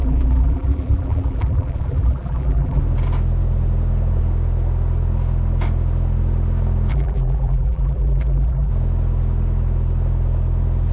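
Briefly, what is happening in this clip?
Cessna 172N's four-cylinder piston engine and propeller heard from inside the cabin, a steady low drone.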